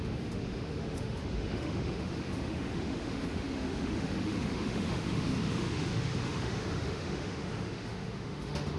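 Steady low rumble and hiss of a moving vehicle, swelling a little and then easing near the end, with a couple of faint clicks about eight and a half seconds in.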